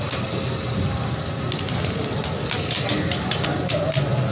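Scattered sharp clicks and light taps, irregular and a little more frequent in the second half, as lollipops on sticks and their wrappers are handled and knocked together.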